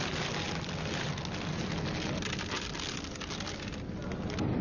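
Cellophane wrapping around a sunflower bouquet crinkling as it is grabbed and handled. The dense crackle eases off about four seconds in.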